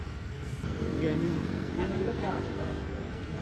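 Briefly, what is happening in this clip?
Men's voices talking over road traffic.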